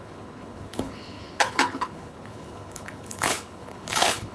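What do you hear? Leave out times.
Clear plastic wrapping on a bedsheet pack crackling and crinkling in a run of sharp crackles as it is cut with scissors and pulled open.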